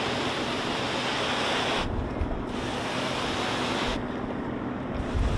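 Loud wind rushing over the microphone, with a heavy buffeting rumble underneath. It cuts in abruptly just after the start, and the higher hiss dips briefly twice.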